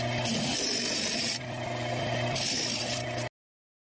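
Homemade disc sander running, its sanding disc scraping against a wooden piece pushed on a sliding jig, with the motor humming underneath. The sound shifts about one and a half seconds in and cuts off suddenly near the end.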